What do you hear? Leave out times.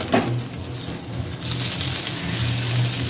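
Rohu fish pieces coated in a yogurt paste sizzling in hot oil in a kadai, with a metal spatula clicking and scraping against the pan.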